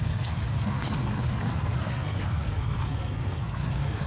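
Steady, high-pitched drone of insects over a low rumble, with a few faint short sounds in between.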